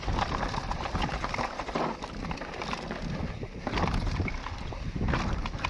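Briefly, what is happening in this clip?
Mountain bike riding fast down a dirt bike-park trail: tyre noise on dirt and the bike rattling and knocking over bumps, with wind buffeting the microphone.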